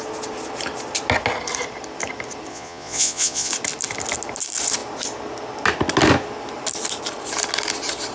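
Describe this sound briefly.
Foil Pokémon booster pack wrapper crinkling and being torn open by hand, with many small crackles.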